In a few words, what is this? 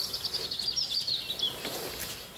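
bird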